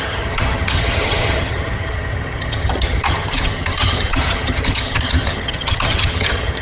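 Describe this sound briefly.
Typing on a computer keyboard: irregular runs of key clicks with short pauses, over a steady low electrical hum.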